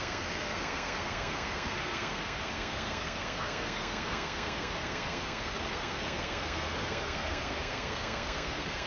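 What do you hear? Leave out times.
Water cascading down a tiered rock waterfall into a pond: a steady splashing.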